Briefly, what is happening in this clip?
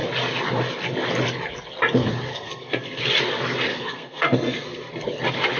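Metal spatula stirring a wet meat curry in an aluminium pot.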